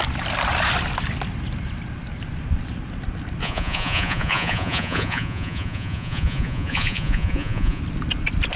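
Hands splashing and sloshing in shallow muddy water as fish are grabbed, with fish thrashing in the water. Several short, sharp splashes stand out, in a quick cluster near the end.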